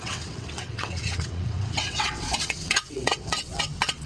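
Talangka crabs being sautéed: a metal utensil scraping and clattering in a pan, with rapid irregular clicks and scrapes starting about two seconds in over a low steady hum.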